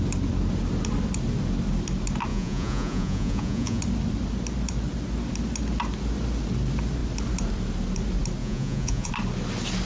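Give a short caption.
Omron D2FC-F-K (50M) mouse microswitch being pressed and released by finger, giving short, sharp clicks repeated irregularly.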